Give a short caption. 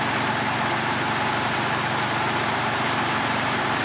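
Small engine driving a portable grain auger, running steadily under load while unloading grain, with a steady hiss over it.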